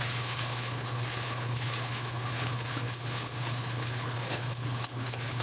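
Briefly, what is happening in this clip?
Steak searing in a smoking-hot cast iron skillet: a steady sizzle as the meat's surface browns into a crust. A steady low hum runs underneath.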